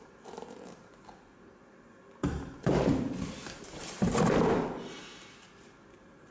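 Pairs of used leather shoes knocking and scraping against a cardboard box as they are handled: a sudden bout of thuds and rubbing about two seconds in, and another about four seconds in as a pair of black shoes is lifted out.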